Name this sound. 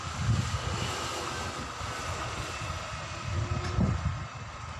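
traffic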